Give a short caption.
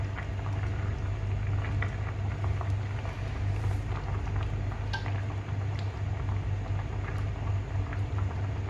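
Creamy white sauce with mackerel bubbling in a pan, many small pops and bursting bubbles over a steady low hum.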